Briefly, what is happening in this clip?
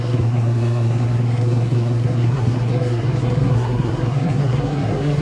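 Large farm machine's diesel engine running steadily during maize harvesting, a loud, continuous low drone.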